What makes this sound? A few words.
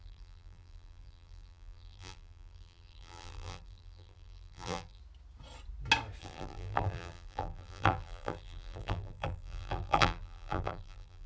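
marking knife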